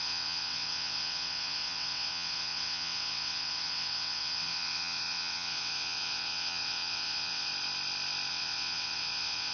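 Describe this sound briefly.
Workzone Titanium 20V cordless air compressor running steadily as it inflates a car tyre: a continuous motor-and-pump drone with a strong high whine.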